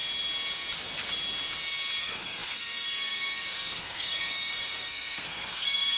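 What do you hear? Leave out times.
Tee hydroforming press at work. A loud, steady high hiss with several thin whining tones comes from its high-pressure hydraulic and water system as it forms pipe into a tee.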